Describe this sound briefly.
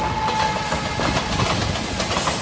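JR Freight EF210 electric locomotive passing close by.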